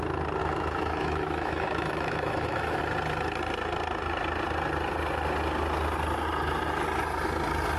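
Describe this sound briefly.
Airbus EC145 twin-turbine helicopter descending and landing, its main rotor beating and turbines running steadily.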